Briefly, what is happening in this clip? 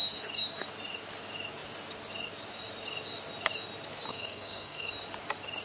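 Night chorus of crickets and other insects.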